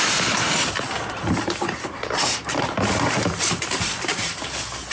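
Paper towel rubbed across a hard desktop, wiping off glass cleaner, with a few light knocks about a second and a half, three seconds and three and a half seconds in.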